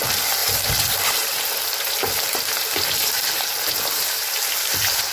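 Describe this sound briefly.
Cow's feet and onions frying in hot oil in an aluminium pot: a steady sizzle, stirred with a wooden spoon.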